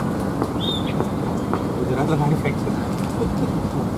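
Birds calling over a steady outdoor background, with a short high chirp about a second in, and faint distant voices.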